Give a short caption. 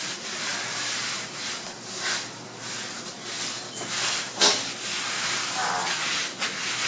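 Hands rubbing and smoothing foam-backed headliner fabric down onto a headliner board coated with contact adhesive.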